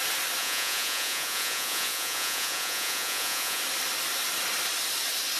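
Oxy-fuel torch flame hissing steadily as it heats a steel rod clamped in a vise, making the metal expand and move.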